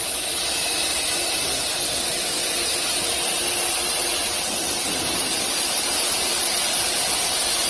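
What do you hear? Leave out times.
Steady hum and hiss of an ATC CNC router running while its spindle head, fitted with a brush dust hood, is positioned over the tool-length sensor for automatic tool measurement.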